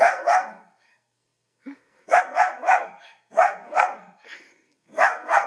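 Dachshund barking at its own image on a TV: about nine short barks in quick groups of two or three, with short gaps between the groups.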